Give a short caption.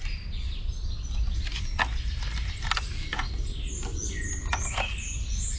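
Forest ambience: birds chirping and calling over a steady low rumble, with scattered small clicks and taps.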